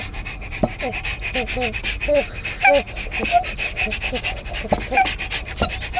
wasserorchester, quietsch pumpen - wasserorchester, quietsch pumpen 02
H2Orchester des Mobilen Musik Museums - Instrument Quietsch Pumpen - temporärer Standort - VW Autostadt
weitere Informationen unter
vw autostadt